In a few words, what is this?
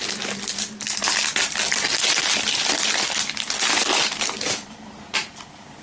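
plastic wrap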